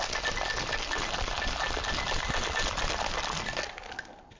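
Ice cubes rattling fast and hard inside a metal cocktail shaker being shaken vigorously, stopping about four seconds in.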